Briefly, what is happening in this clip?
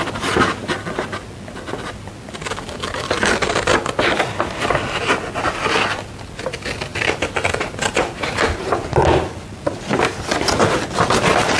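Soft rustling and scraping of paperback book pages being turned and folded by hand, in scattered short bursts.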